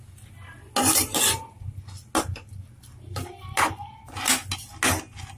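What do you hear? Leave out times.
Metal spoon stirring grated carrot and milk in a metal kadai, with irregular clinks and scrapes against the pan, a few of them ringing briefly.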